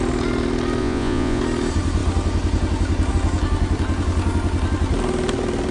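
Snowmobile engine idling: a steady hum, changing about one and a half seconds in to a lower, pulsing exhaust note for about three seconds, then back to the steady hum.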